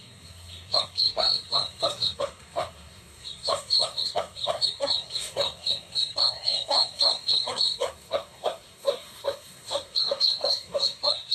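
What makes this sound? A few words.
duckling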